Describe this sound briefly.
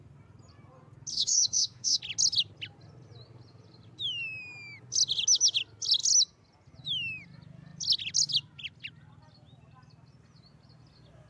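Yellow-fronted canary (Mozambique canary) singing.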